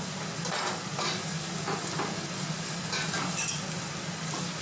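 Minced meat, tomatoes and aromatics sizzling steadily in a large metal pot on the hob, with several short clicks scattered through.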